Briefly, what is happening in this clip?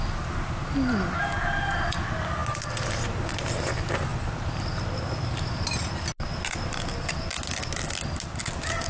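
Cooked king crab leg shells cracking and snapping in sharp clicks as they are broken apart and peeled by hand.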